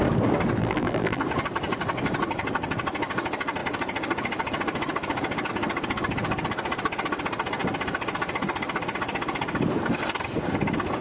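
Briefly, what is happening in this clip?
1926 Ford Model T Speedster's four-cylinder engine running slowly, at about 400 RPM, with a rapid, even string of firing pulses, heard from the open car as it rolls along.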